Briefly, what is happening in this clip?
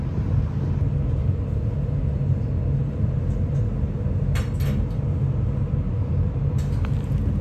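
Steady low room rumble with a few light clinks of tableware.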